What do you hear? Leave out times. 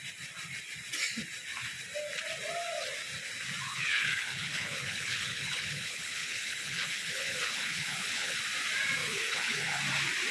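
Steady hiss of a waterfall's rushing water, growing gradually louder as the falls are approached.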